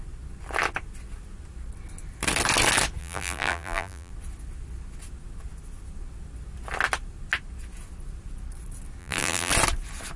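A tarot deck being shuffled by hand: two loud bursts of cards sliding against each other, about two and a half seconds in and again near the end, with a few short, fainter card flicks between them.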